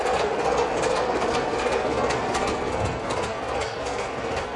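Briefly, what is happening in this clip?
BR Class 24 diesel locomotive D5061 pulling a train away, its Sulzer six-cylinder diesel engine running under power with a steady drone and the clatter of wheels over the rails. The sound fades slowly as the train draws away.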